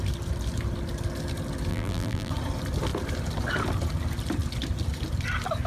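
A steady low rushing noise like running water, with a few brief faint sounds in the second half.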